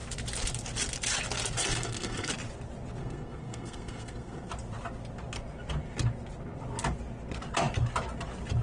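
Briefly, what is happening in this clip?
Trading card packs being torn open and cards handled: three stretches of crinkling wrapper noise, with scattered sharp clicks and taps of cards in between.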